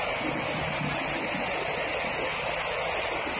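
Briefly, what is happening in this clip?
Steady rushing of river water spilling over a low weir.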